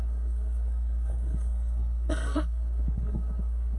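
A single short cough about two and a half seconds in, over a steady low hum, with a few faint knocks of handling.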